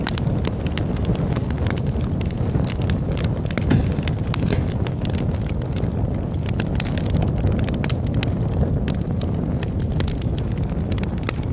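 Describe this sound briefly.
Crackling fire: irregular sharp crackles and pops over a steady low rumble.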